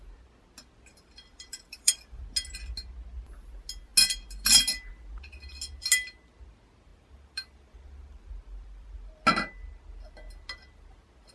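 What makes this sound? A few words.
pouring liquid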